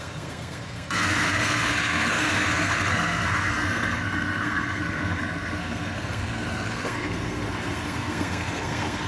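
HO scale model freight train running on the layout's track: a steady mechanical running noise with a low hum under it, starting abruptly about a second in, then slowly easing.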